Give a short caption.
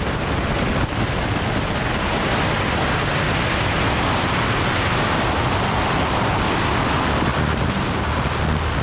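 ULPower UL520iS flat-four engine of a Pelegrin Tarragon ultralight running steadily at takeoff power through the takeoff roll and climb, under heavy wind rush on the microphone from a tail-mounted camera.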